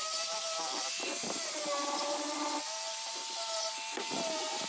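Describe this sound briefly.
Sharp clicks and knocks of woodworking clamps being set and tightened on a pine box.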